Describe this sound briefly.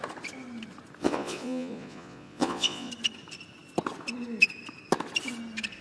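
Tennis rally on a hard court.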